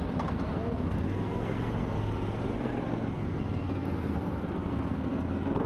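Motorcycle engine running under way, its pitch rising and falling as it rides.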